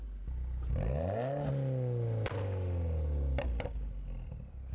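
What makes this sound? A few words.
car exhaust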